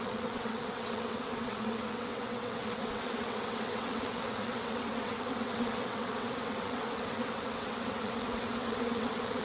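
A mass of honey bees buzzing in a steady hum around an open hive while frames full of bees are being handled.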